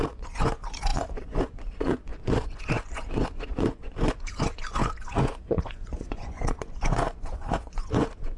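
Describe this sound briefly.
Hard ice cubes dusted in matcha powder being bitten and chewed close to the microphone.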